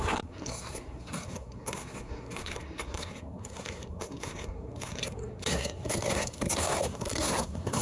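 Snowshoes crunching on packed snow step after step, faint at first and louder and more regular from about six seconds in, at roughly three crunches a second.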